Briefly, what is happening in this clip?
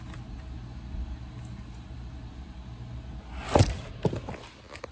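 Steady low hum of room or appliance noise with faint taps while candles are set into a cake.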